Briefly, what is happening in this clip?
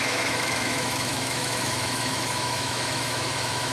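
Vertical milling machine running as an end mill takes a semi-finishing pass of ten thousandths in 303 stainless steel.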